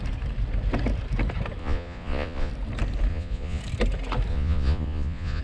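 Mountain bike ridden fast over a rough gravel track: a steady low rumble of wind on the microphone, with frequent sharp clicks and rattles from the bike and tyres over the ground.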